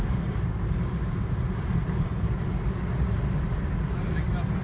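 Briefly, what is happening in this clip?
Steady low rumble of tyre, wind and engine noise heard inside a car cruising at motorway speed.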